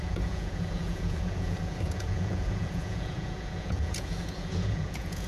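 Small sharp clicks and taps from a precision screwdriver and fingertips working at the screws of a Xiaomi Redmi 9A's plastic midframe, about five in all, the loudest about three and a half seconds in, over a steady low background rumble.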